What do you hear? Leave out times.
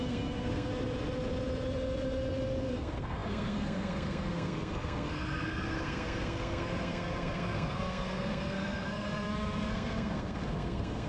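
Onboard sound of a VLR 100 two-stroke kart engine at racing speed.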